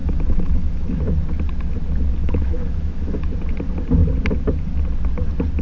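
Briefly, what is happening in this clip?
Steady low rumble of a sport-fishing boat at sea, its engine running, with scattered small clicks and knocks.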